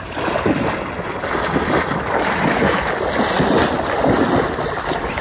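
Legs in chest waders sloshing through shallow water, an irregular run of splashing steps that grows louder toward the end, with some wind on the microphone.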